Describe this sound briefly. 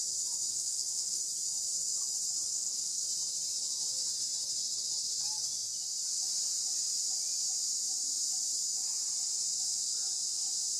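Steady, high-pitched chorus of insects.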